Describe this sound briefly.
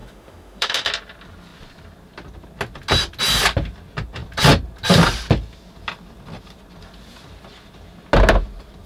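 Cordless drill run in repeated short bursts at a wooden cabinet, mixed with knocks and clatter of thin wooden slats being worked loose.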